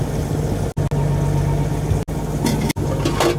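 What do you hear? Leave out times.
Fishing boat's engine running with a steady low hum, broken by several brief dropouts.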